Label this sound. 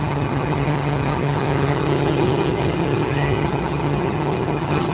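bus engine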